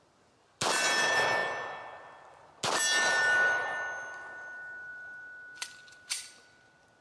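Two 9mm shots from a Beretta 92FS pistol about two seconds apart, each followed by the long ringing of a struck steel target, fading over several seconds. Two shorter, quieter knocks follow near the end.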